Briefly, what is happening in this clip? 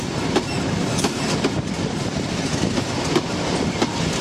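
Mark 3 coaches of an InterCity 125 (HST) train on the move, heard from an open coach window.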